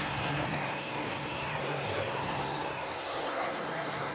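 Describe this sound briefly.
Handheld gas leaf blower running at full throttle into a 6.0 Power Stroke diesel turbocharger on a wood-fired burn barrel, with the turbo's high whine climbing as it spools.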